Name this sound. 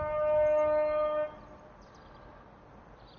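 train horn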